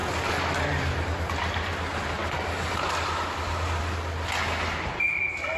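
Ice hockey game sounds in an arena: skates and sticks clattering on the ice over the steady hum of the rink, with a few sharp knocks. About five seconds in, a short high whistle tone sounds for about a second.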